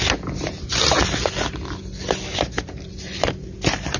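Close handling noise: irregular sharp clicks and short rustles, about nine in all, from hands working a fishing rod and line right at the phone's microphone.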